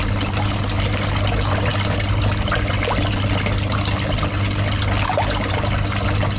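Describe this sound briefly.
Water trickling and splashing steadily into a koi pond, with a steady low hum underneath.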